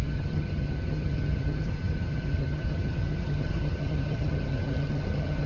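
Cabin noise of a Boeing 737-700 taxiing after landing, its CFM56-7B engines at idle: a steady low rumble with a thin, steady high whine over it.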